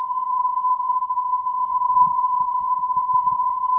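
Steady 1 kHz sine test tone from the recording console's oscillator, running unbroken as the line-up tone for calibrating the MCI JH-110 tape machine's VU meters to zero.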